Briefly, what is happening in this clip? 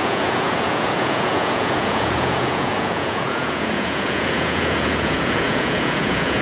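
Steady rush of falling water from Cullasaja Falls, a 200 ft cascade.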